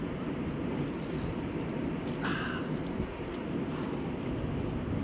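Steady low wind rumble on the microphone over water lapping at the shoreline, with one brief, sharper sound about halfway through as a fish is lifted out of the water by hand.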